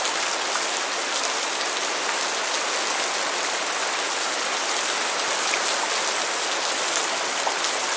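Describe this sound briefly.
Heavy rain falling steadily, a dense even hiss of drops.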